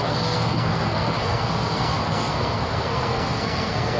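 Steady low engine hum under a constant outdoor noise.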